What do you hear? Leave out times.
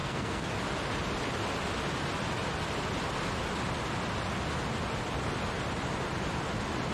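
Rushing water of a waterfall-fed stream running high: a loud, steady, unbroken rush.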